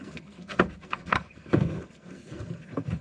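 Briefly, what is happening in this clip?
Irregular knocks and clunks of parts being handled while a truck radiator is worked out of the engine bay.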